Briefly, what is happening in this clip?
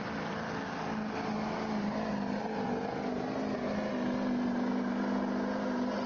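Diesel pickup truck engine held at high revs under full load, pulling a truck-pull sled; a loud, steady note that holds nearly level.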